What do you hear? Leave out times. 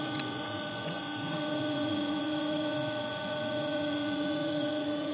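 Hydraulic hose crimping machine running as it crimps a fitting onto a power-steering hose.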